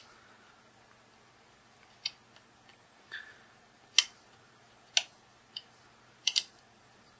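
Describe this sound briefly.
A plastic trimming tool turning a trimmer potentiometer on a circuit board to null the power supply's output offset. It makes about a dozen small, sharp clicks at irregular intervals.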